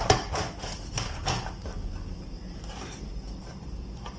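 Slotted spatula scraping and clicking against a metal roasting pan as roast chicken pieces are lifted out: a quick series of short scrapes in the first second and a half, then quieter handling with a few faint ticks.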